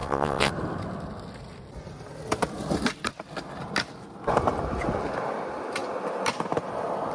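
Skateboard wheels rolling on concrete, with a run of sharp wooden clacks as the board pops, hits the ledge and lands. The rolling eases off in the middle and picks up again about four seconds in.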